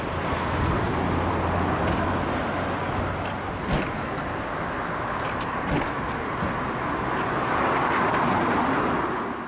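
Outdoor city traffic noise, a steady wash of passing road vehicles, with two short sharp clicks about three and a half and five and a half seconds in. The sound fades away at the end.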